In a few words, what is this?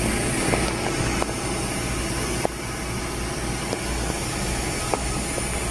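machinery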